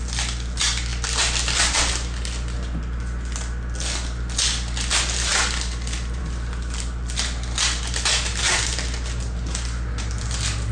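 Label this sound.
card pack wrapper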